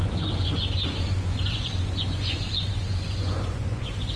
Basbellain, Luxemburg - Basbellain, church cemetery, church bell
Auf dem Kirchfriedhof an einem Sommerabend. Die abendliche Atmosphäre des Ortes mit Kuhrufen, Vögeln in den Bäumen, leichtem Straßenverkehr, einem Flugzeug und die viertel vor neun Glocke der Kirche.
On the village cemetery on a summer evening. The town atmosphere with a cow calling, birds in the trees, light street traffic, a plane in the sky and the church bell at a quarter to nine.
Troisvierges, Luxembourg, 4 August 2012, ~21:00